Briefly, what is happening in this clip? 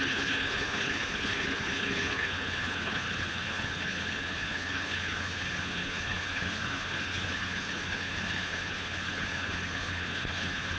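Rotax 912 iS Sport four-cylinder engine and propeller of an F6 Hydran light seaplane droning steadily in flight, heard inside the cockpit.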